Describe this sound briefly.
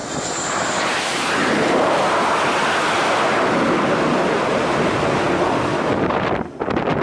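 Carrier jet aircraft engines at high power.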